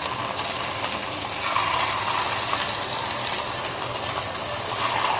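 Chicken pakoda batter pieces deep-frying in hot oil in a kadai: a steady sizzle with many small crackles, the batter freshly dropped into oil that has come up to heat.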